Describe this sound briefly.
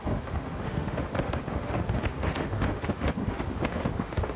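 Speedboat with outboard motors running fast: a steady engine drone under the rushing hiss of the churned wake, with heavy, irregular wind buffeting on the microphone.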